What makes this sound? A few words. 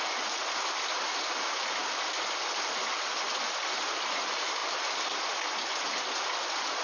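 rain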